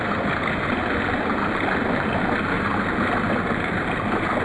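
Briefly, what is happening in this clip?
Thin fountain jets of water falling and splashing steadily into a stone basin pool, a continuous even splashing.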